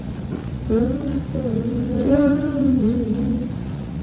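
A child humming a short wordless tune of a few held notes, starting about a second in and stopping shortly before the end.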